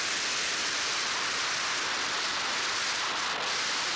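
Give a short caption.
Loud, steady rush of wind and road noise on the microphone of a camera riding on a moving vehicle, a hiss-like noise with no engine note standing out.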